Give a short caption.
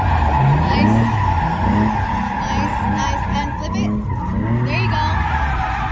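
Nissan 350Z with an automatic gearbox drifting in figure eights, heard from inside the cabin.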